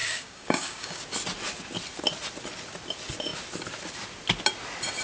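A hand brushing flour across a marble board, then soft dough tipped out of a bowl onto it: scattered light rubbing and taps, with a few sharper clicks about four and a half seconds in.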